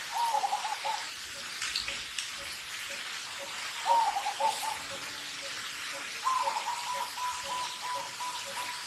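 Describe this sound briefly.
A young long-tailed macaque crying in distress: high, wavering calls in short bouts.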